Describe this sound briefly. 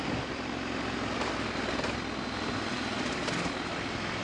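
Motorcycle engine running under way, its pitch rising and falling as the throttle is opened and eased off, over a steady rush of noise.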